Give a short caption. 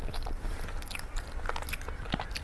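Close-miked mouth sounds of someone biting and chewing cake.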